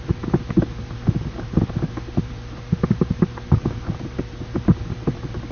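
Computer keyboard being typed on: an irregular run of quick key clicks, over a steady low hum.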